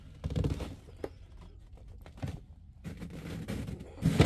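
Footsteps in a narrow passage: a few uneven knocks and scuffs about once a second, with a louder cluster of knocks near the end.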